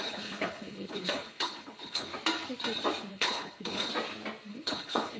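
A metal spatula scraping and knocking against the inside of an aluminium pressure cooker as onions, green chillies and herbs are stirred while frying in butter and oil, with a sizzle underneath. The strokes come irregularly, several a second.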